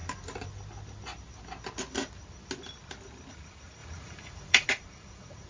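Plastic nail-polish swatch sticks being handled and swapped: scattered light clicks and taps, with two sharper clicks in quick succession about four and a half seconds in.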